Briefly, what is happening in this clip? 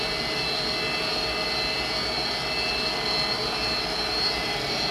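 Vintage Armstrong Air furnace running: a steady whir of its blower and inducer motor, with a few faint high whines held at one pitch.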